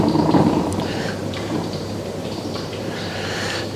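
Breaded pork cutlets frying in hot oil in a pan: a faint steady sizzle with a few small crackles.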